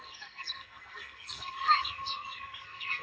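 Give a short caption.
Birds chirping in quick, repeated calls.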